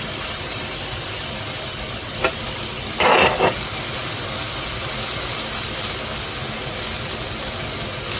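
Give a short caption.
Sauerkraut and corned beef sizzling steadily on a hot flat-top griddle, with scattered sharp clicks and scrapes.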